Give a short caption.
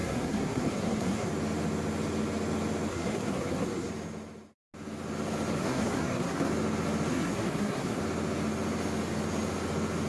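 A boat's engine running steadily, a constant drone with a low hum.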